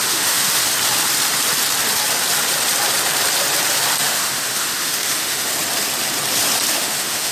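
Steady rush of a mountain stream cascading over rocks: an even, unbroken wash of water noise.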